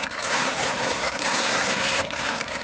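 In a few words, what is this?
plastic bag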